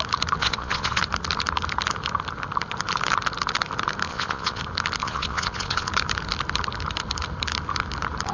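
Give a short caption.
Motorcycle riding noise picked up by an onboard camera: a steady rush with dense, rapid rattling clicks throughout.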